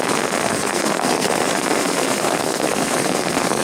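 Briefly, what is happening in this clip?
Heavy rain pouring steadily onto flooded ground and puddles, an even, unbroken wash of sound.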